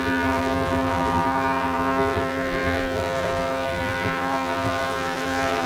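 A ship's horn sounding one long, steady blast that starts suddenly, over low wind noise.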